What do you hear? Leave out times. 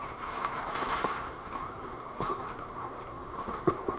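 Small plastic bags of diamond painting drills crinkling and rustling off and on as they are handled.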